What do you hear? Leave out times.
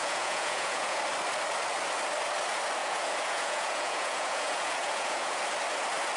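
Orange Vande Bharat electric train set passing at speed over a bridge: a steady rushing, rattling noise of wheels on rail.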